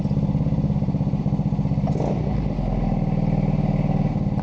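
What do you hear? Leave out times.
150cc Kandi dune buggy's single-cylinder GY6 four-stroke engine idling.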